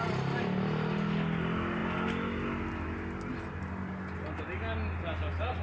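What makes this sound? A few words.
vehicle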